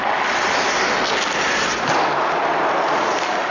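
Ice rink during hockey practice: skate blades scraping and carving the ice close by, with a few sharp knocks of sticks and pucks, all echoing in the hall.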